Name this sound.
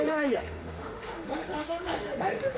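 voices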